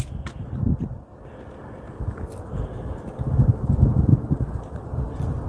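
Handling noise on a phone's microphone: a sharp click just after the start, then irregular muffled low thumps and rumbling as the phone is moved about.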